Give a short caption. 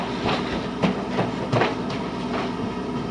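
Truck-mounted Tarrant leaf vacuum unit running with a steady, even drone, heard through window glass.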